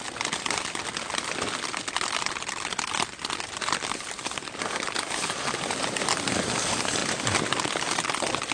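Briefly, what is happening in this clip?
Crinkling and rustling of a plastic water bottle and nylon camping gear being handled.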